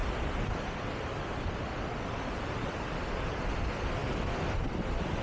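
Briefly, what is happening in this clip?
Muddy river water rushing through open concrete dam spillway gates: a loud, steady roar of churning water, with some wind buffeting the microphone.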